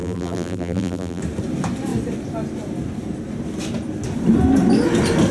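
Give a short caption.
Interior noise of a Tatra T3 tram: a steady rumble with scattered clicks and knocks.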